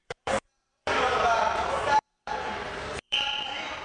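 Indistinct voices and a few short thumps during wrestling practice on a mat. The sound comes in choppy chunks that start and cut off abruptly, with silent gaps between.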